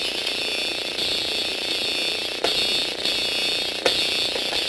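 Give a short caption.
Small electric gearbox motor (Tamiya 4-speed crank-axle gearbox with FA-130 motor) running steadily with a high whine and gear whirr, swelling and fading in an even rhythm as it drives the legs of a Lego Technic walking robot.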